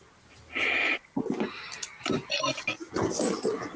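A person's faint, stifled laughter: a short vocal sound about a second in, then a string of brief, broken breathy bursts that build toward open laughing.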